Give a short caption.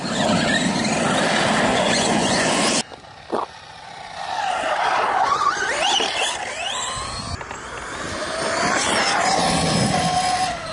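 Electric RC trucks driving hard on loose gravel and asphalt: the motors whine, rising and falling with throttle bursts, over the hiss of tyres spitting gravel. The sound comes in three spells, two of which cut off abruptly.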